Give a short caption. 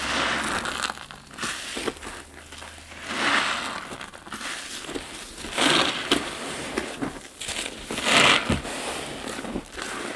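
Soap-soaked bath sponges squeezed and scrubbed by rubber-gloved hands in sudsy water: wet squelching and crackling foam in a series of uneven squeezes, some louder than others.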